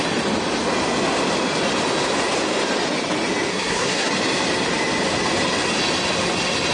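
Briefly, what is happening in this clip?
Freight cars of a passing mixed freight train (tank cars, covered hoppers and boxcars) rolling by close at hand: a steady, loud rumble and clatter of steel wheels on rail, with faint high ringing tones from the wheels.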